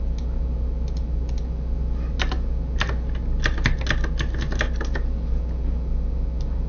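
Typing on a computer keyboard: a few scattered keystrokes, then a quick run of keys about three and a half to five seconds in as a number is entered into a spreadsheet-like table. A low steady hum sits underneath.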